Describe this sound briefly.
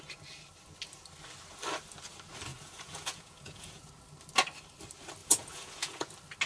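Irregular sharp clicks, snaps and knocks by a small open wood fire: the fire crackling and wood being handled.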